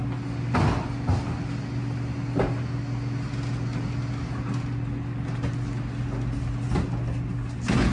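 Otis hydraulic elevator's sliding doors closing, with a sharp knock at the very end as the panels meet. There are a few lighter knocks earlier and a steady low hum throughout.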